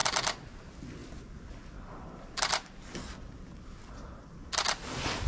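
Three short scrapes about two seconds apart, a jacket sleeve rubbing against a wrist-worn action camera as the arm swings while walking, with a dull thump near the end.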